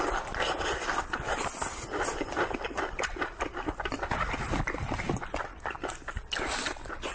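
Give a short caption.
Close-miked eating sounds: chewing and lip smacking on cream puff pastry and crunchy battered fried chicken, with many quick crackly crunches.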